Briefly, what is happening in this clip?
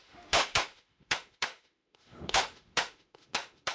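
Semi-automatic pistol fired in rapid pairs of shots, a dozen or so pairs with short gaps between them, ending in a quick string of three.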